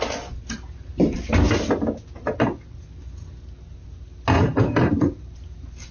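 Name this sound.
kitchen clatter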